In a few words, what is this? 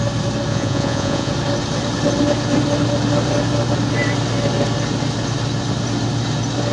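tractor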